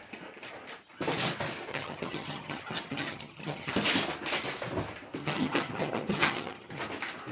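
A seven-month-old dog chasing a flirt pole lure across a concrete and gravel floor: scuffling, scrabbling paws and the lure dragging and slapping on the ground. The scuffling comes in suddenly and loud about half a second in, with many sharp knocks.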